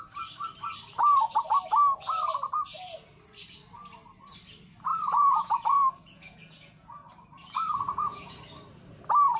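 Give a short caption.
Zebra doves cooing.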